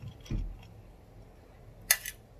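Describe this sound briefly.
Small metallic clicks and ticks of an Allen key turning out the screws on the front bezel of an LED pod light.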